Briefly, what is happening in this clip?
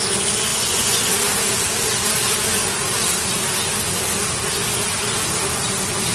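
Honey bees buzzing in a dense, steady hum at the entrance of a hive that is being robbed.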